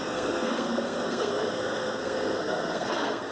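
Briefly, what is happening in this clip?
A steady hum of slaughterhouse machinery.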